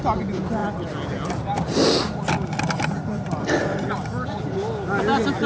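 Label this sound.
voices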